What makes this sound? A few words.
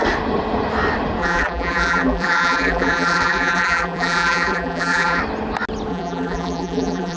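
crow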